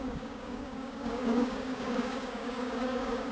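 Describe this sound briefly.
Honey bees humming as a crowd of them flies and hovers in front of the hive entrance on orientation flights. The hum is steady.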